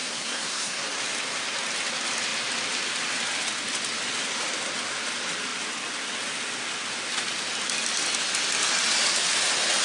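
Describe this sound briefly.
Toy trains running on metal three-rail track: a steady rolling rumble and clatter of wheels and motors.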